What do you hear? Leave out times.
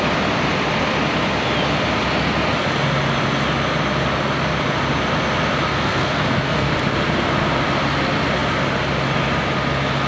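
Steady low drone of fire engines' diesel engines running.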